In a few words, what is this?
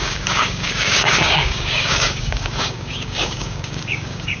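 stick scraping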